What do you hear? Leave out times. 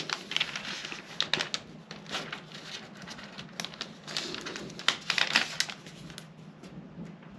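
Pattern paper rustling and crinkling in irregular bursts with sharp crackles, as the cut sheet is shifted and folded to close the bust dart.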